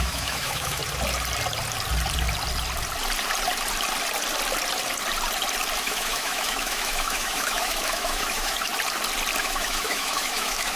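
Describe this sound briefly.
River water flowing over rocks, a steady rushing.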